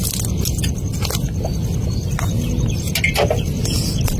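Fishing net being handled by hand on wet grass: scattered light clicks and rustles, irregular and sparse.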